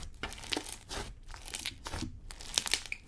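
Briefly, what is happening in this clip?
Fluffy slime mixed with foam beads being stretched and pulled apart by hand, giving a dense run of crinkly, crackling pops.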